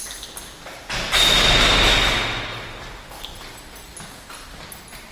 Ascolto il tuo cuore, città. I listen to your heart, city. Several chapters **SCROLL DOWN FOR ALL RECORDINGS** - “Outdoor market on Friday in the square at the time of covid19” Soundwalk
“Outdoor market on Friday in the square at the time of covid19” Soundwalk
Chapter CXXIII of Ascolto il tuo cuore, città. I listen to your heart, city.
Friday, August 7th, 2020. Walking in the outdoor market at Piazza Madama Cristina, district of San Salvario, Turin four months and twenty-seven days after the first soundwalk (March 10th) during the night of closure by the law of all the public places due to the epidemic of COVID19.
Start at 8:49 a.m., end at h. 9:04 a.m. duration of recording 15:15”
The entire path is associated with a synchronized GPS track recorded in the (kml, gpx, kmz) files downloadable here:
Torino, Piemonte, Italia, 7 August 2020